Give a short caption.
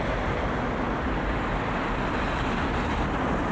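Road traffic, with several cars and other vehicles passing one after another as a swelling and fading rumble.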